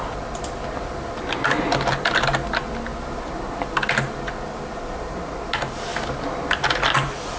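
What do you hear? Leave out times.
Typing on a computer keyboard: scattered keystrokes, single and in quick little runs, with pauses between them, over a faint steady hum.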